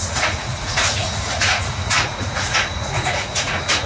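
Raindrops ticking irregularly, about two or three sharp taps a second, over a low steady hum.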